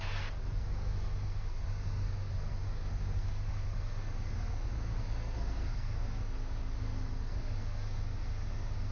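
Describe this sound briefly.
Piper Cherokee 180's four-cylinder Lycoming engine running steadily as a low, even drone, heard through the cockpit headset intercom on final approach.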